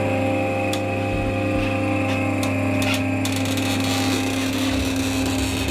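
Electric motor of a chiropractic hi-lo tilt table running with a steady hum as the table tilts back to upright, stopping right at the end, with a few faint clicks over it.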